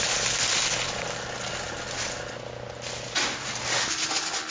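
Plastic bag rustling as it is pulled off a wooden handle, loudest in the first second, with a short sharp click about three and a half seconds in.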